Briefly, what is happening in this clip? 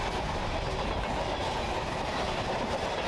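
Freight train cars (covered hoppers, autoracks) rolling past at speed: a steady, loud rumble of steel wheels on rail with clickety-clack over the rail joints.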